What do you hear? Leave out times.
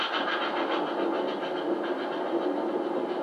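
Steam locomotives running at speed on parallel tracks: a fast, even chuffing beat mixed with wheel and rail noise.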